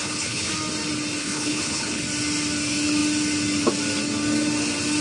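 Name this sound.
motor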